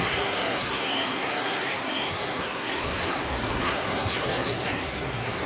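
Outdoor garden ambience: a steady rustling hiss with faint, short bird chirps here and there, and a brief low thump just after the start.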